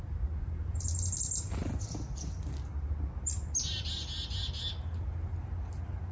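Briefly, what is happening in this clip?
Small songbirds calling.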